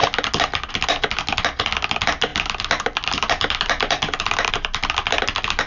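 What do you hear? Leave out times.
Fast continuous typing on a Keychron K12 60% mechanical keyboard with stock Gateron Brown tactile switches: a dense run of crunchy, somewhat muted keystrokes, with the spacebar strikes louder than the other keys.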